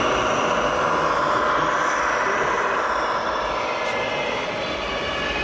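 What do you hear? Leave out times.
Radio-controlled model fire trucks driving, with a steady truck-like engine sound from their sound modules over constant background noise.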